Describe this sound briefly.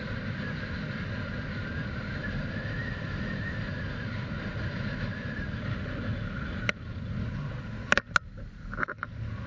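Yamaha YBR 250's single-cylinder engine running while riding, with wind and road noise on the mounted camera's microphone.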